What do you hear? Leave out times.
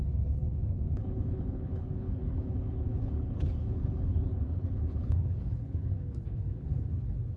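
Inside a highway coach's cabin: a steady low rumble of the engine and the tyres on the road.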